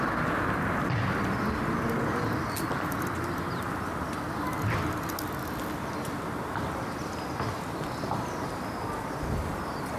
Contención Island Day 75 outer northeast - Walking to the sounds of Contención Island Day 75 Saturday March 20th
The Poplars Roseworth Avenue The Grove Moor Road North St Nicholas Avenue Rectory Grove
The street footballers bounce and shout
helicopter drones
below a single con-trail
The beech hedge glows
burnished copper
a mother and son run laps
North East England, England, United Kingdom, 20 March 2021